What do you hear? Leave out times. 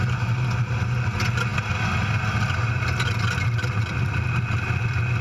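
Off-road desert race car's engine running steadily at speed, heard from inside the cab, with a constant haze of road and wind noise over the low engine drone.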